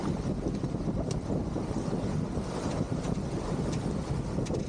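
Wind buffeting the microphone and water rushing past the hull of a sailing yacht under way, with a few faint clicks.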